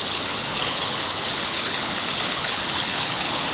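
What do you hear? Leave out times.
Lamb rib chops, potatoes, mushrooms and peppers sizzling as they fry on a steel saj pan.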